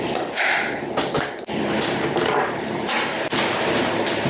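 Handling noise from packing a bag: a folder and papers rustling and swishing, with several sharp knocks and clacks as things are put in.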